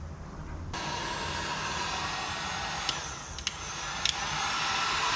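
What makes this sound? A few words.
heat gun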